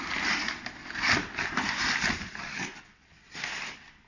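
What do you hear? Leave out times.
Brown kraft packing paper crumpling and rustling as it is pulled out of a cardboard box, in irregular bursts with short pauses.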